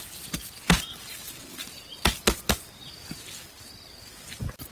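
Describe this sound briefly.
Wet plaster mix being slapped and patted by hand onto a packed earth wall: quick runs of sharp slaps in bursts with short pauses between. Insects drone faintly underneath.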